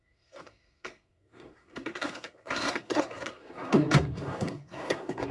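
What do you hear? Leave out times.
Steel tool chest drawers being slid open and shut, with hand tools clattering as they are rummaged through. Before that come a few short scrapes and clicks.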